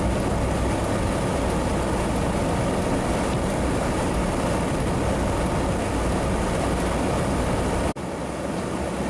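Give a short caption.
Strong blizzard wind blowing and buffeting, heard with low vehicle rumble from inside the cabin. The sound cuts between clips.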